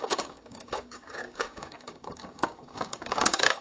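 Clear plastic packaging insert of a Hallmark Keepsake ornament crackling and clicking as it is handled and pressed together, with a louder cluster of crinkling a little after three seconds in.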